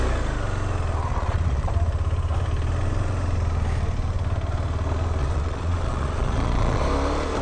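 KTM 390 Adventure's single-cylinder engine running as the motorcycle pulls away from a stop and picks up speed.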